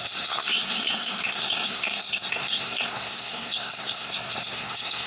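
Smashed, skin-on boiled baby potatoes deep-frying in hot mustard oil in a wok: a steady sizzle with constant small crackles and pops.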